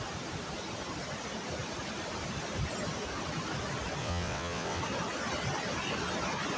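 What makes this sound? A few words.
wind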